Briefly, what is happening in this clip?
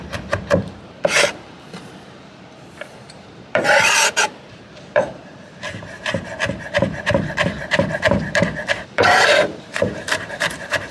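Chef's knife chopping garlic, chilli and basil on a wooden chopping board.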